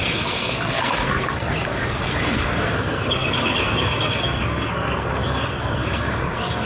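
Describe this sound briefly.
Birds chirping and trilling in short runs of repeated notes, over a steady outdoor background hiss.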